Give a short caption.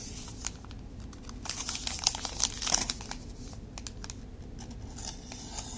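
A freshly sharpened kitchen knife cutting into a paper wrapper, with short bursts of paper crinkling and tearing as the blade bites in, a sharpness test of the edge. It opens with a brief loud rustle, the loudest moment, and ends in a steadier paper scrape.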